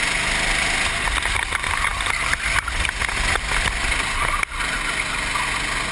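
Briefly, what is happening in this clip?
Racing kart engine running at speed through corners and down a straight, heard from a helmet-mounted GoPro with wind rush and buffeting over it.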